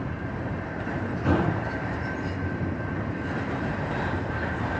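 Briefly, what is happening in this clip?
Empty autorack freight cars rolling past over a grade crossing.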